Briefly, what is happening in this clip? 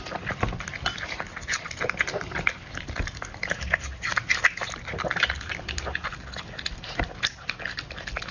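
Small dog eating wet, soft food from a plate: a close, continuous run of irregular chewing, smacking and lapping clicks.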